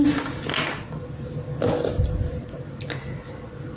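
Small plastic jars and a glass bottle being handled on a table: one sharp click a little under two seconds in, then a few faint ticks.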